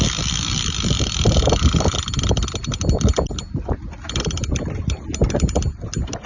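Spinning reel's drag clicking in rapid, irregular runs as a hooked fish takes line against it, over low handling knocks.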